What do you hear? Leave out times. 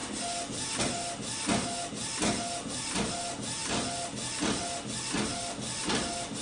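Desktop A4 UV flatbed printer printing.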